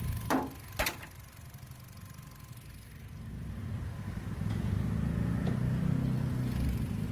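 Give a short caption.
Honda Brio's 1.2-litre four-cylinder i-VTEC engine idling steadily.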